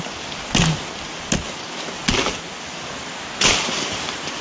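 A large blade chopping through brush and saplings to clear a trail: four sharp swishing strikes at uneven intervals.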